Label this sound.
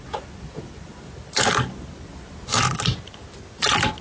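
slime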